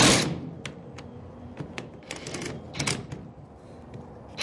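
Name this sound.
impact driver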